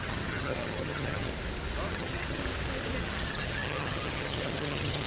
El Barri Gòtic, Barcelona, Barcelona, España - Fountain at Plaça de la Mercè
Water recording made during World Listening Day.
Barcelona, Spain, 18 July 2015